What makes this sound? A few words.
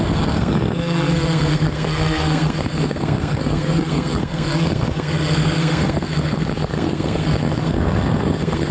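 drone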